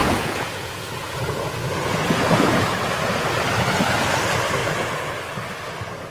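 Ocean surf washing ashore, a steady rush of waves that fades away near the end.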